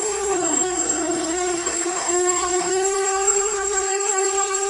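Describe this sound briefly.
250-size FPV quadcopter's electric motors and propellers whining in flight.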